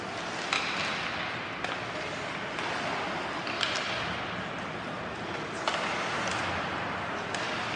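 Ice hockey play heard from the stands of a rink: a steady hum of arena noise broken by four sharp clacks of stick and puck, each a few seconds apart.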